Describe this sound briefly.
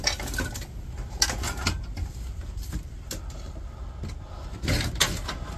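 Handling noise from a metal-cased computer power supply unit and its wire harness: scattered clicks, knocks and rustles as it is turned over and its wires are handled, over a low steady rumble.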